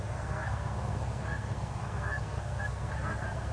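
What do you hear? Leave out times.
Cessna 172S Skyhawk SP's four-cylinder Lycoming engine droning at reduced power on final approach, heard as a steady low hum from a distance.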